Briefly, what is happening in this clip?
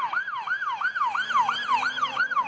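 Police car siren sounding.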